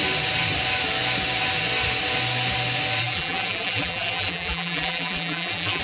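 Small cordless drill running steadily on a low speed setting, its 1/16-inch bit reaming a small linkage hole in the carburetor of a DLE 55 gas engine.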